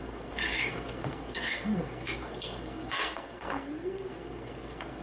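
Forks clinking and scraping against plates during a meal: about five short, sharp clinks over the first three seconds or so.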